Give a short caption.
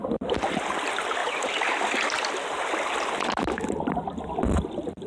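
Water sloshing and splashing.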